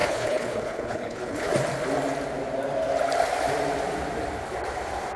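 Water splashing continuously as a swimmer swims backstroke, her arms stroking and legs kicking, against the noise of an indoor pool hall.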